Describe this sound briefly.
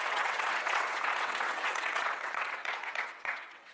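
Audience applauding.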